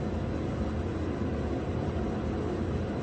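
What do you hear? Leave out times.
Steady low droning background noise from a running machine, even throughout with no clicks or changes.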